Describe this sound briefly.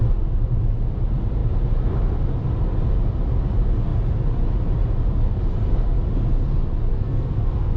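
Steady low rumble of a car driving at highway speed, heard inside the cabin: tyre and road noise with the engine beneath.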